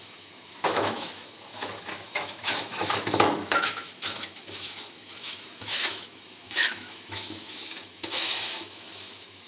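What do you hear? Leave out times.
Small cut pieces of 0.8 mm sunmica laminate being handled, knocking and scraping against one another in irregular light clicks, taps and short scrapes.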